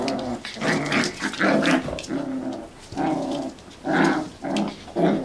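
Seven-week-old Havanese puppies play-fighting, giving a string of short, high puppy growls and yaps. The loudest is about a second in.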